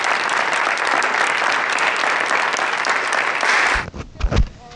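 Audience applauding, which cuts off abruptly about three and a half seconds in, followed by a few low thumps, one of them sharp and loud.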